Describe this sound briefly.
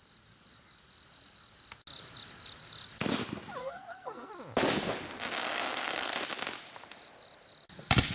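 TNT Aerial Power consumer firework barrage cake firing.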